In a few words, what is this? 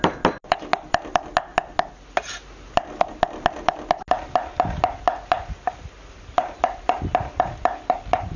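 cleaver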